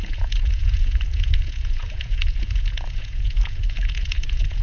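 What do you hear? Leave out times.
Underwater sound picked up by a camera in a waterproof housing: a churning low rumble of water moving around the housing, with a faint hiss and a scattered crackle of small clicks.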